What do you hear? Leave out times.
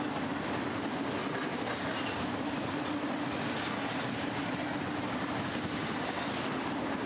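Intermodal freight cars rolling steadily past: steel wheels running on the rails in a continuous, even noise with a steady low hum underneath.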